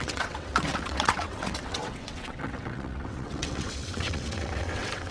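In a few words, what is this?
footsteps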